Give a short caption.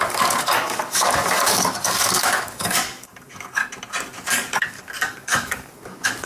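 Cables and plastic connectors being handled and pushed into place inside a sheet-metal mini-ITX PC case.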